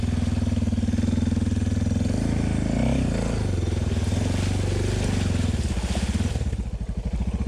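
Suzuki DR650's single-cylinder engine running under throttle as the bike wades through a river, its pitch rising and falling about two and a half seconds in, then easing off near the end.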